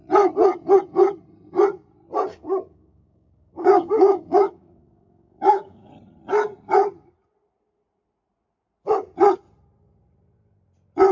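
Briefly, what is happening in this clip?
Presa Canario barking in quick runs of several barks at a time, with short silent pauses between runs and a few single barks in between.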